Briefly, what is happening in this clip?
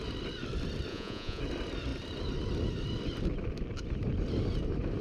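Homemade electric bike ridden fast over a dirt motocross track: wind buffeting the microphone and the ride rattling over rough dirt, with an electric motor whine that wavers up and down in pitch and drops out for a few stretches.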